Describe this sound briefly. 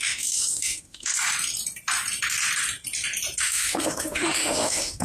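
Irregular rustling and scuffling in uneven bursts.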